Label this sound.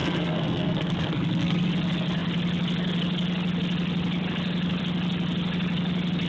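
motorcycle engine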